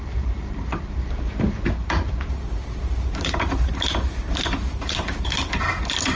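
Hand tapping an M5 thread with a tap handle in a tap guide. From about three seconds in, a ratchet clicks about twice a second as the handle is worked back and forth. One sharper tick comes a little earlier.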